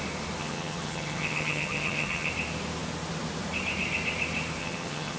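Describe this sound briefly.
Chirping animal calls.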